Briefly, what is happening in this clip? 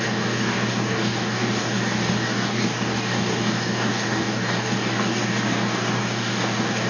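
Metal lathe running steadily at speed, giving an even, unchanging hum from its motor and drive.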